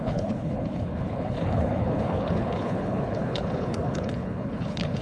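Pigeons pecking and stepping among beach pebbles close by, making scattered light clicks over a steady low rumble.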